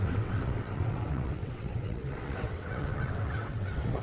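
Low, steady rumble of wind on the microphone, with faint short calls above it now and then.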